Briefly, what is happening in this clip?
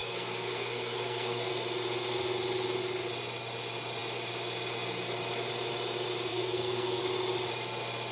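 Scattered clicks and knocks of an aluminium workpiece being clamped in a lathe chuck.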